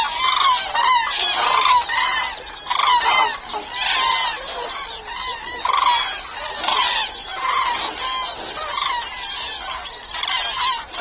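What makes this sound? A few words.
crane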